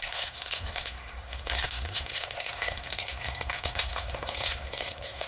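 Foil-lined wrapper of a Princessa wafer bar being torn open and crinkled by hand: a dense crackle of small clicks, busier from about one and a half seconds in.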